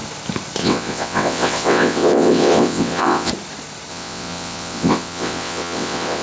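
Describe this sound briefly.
A kitten at play, knocking and rustling.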